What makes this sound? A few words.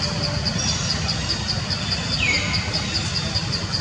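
insect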